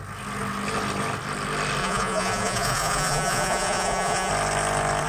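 Dolce Gusto Lumio pod coffee machine's pump running steadily, pushing cold water through during its first cleaning (rinse) cycle. A steady whine joins the hum from about two seconds in until near the end.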